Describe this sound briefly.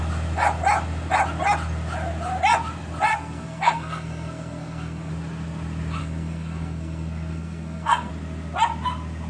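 A dog barking and yipping repeatedly in clusters of short barks. Under it runs the steady low hum of a heavy machine's diesel engine idling.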